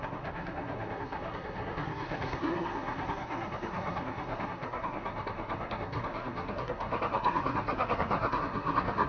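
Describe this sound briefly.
Steam tank locomotive approaching under power.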